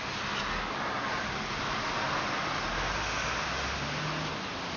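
A car engine running, a steady low rumble with hiss. The car has been running oddly, which the owner puts down to a ripped part in the engine bay.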